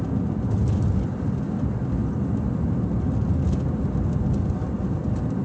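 Car driving at speed on an asphalt highway, heard from inside the cabin: a steady low rumble of tyres, engine and wind.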